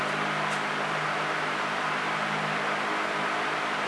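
Steady, faint background hum and hiss with no distinct events: room tone.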